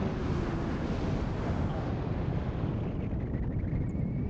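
Wind buffeting the microphone in paraglider flight: a loud, steady rushing noise, heaviest in the low end.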